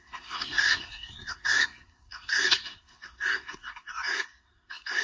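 Chickens clucking: a run of short, separate clucks, about two a second, with a brief lull near the end.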